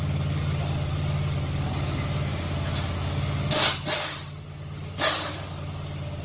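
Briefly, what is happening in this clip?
An engine idling steadily.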